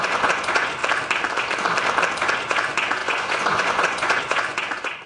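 Audience applauding: a dense, even spread of clapping that fades out quickly near the end.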